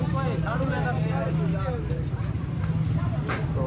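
Steady low rumble of street traffic with people talking in the background, and one sharp click near the end.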